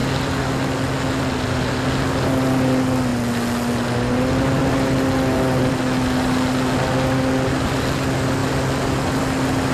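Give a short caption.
Electric motor and propeller of an Art-Tech radio-controlled Pitts Special model biplane, heard from a camera on board.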